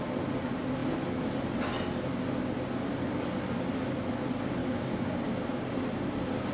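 Steady mechanical hum of a commercial kitchen's ventilation. Twice there is a light clink of a spoon against a small bowl.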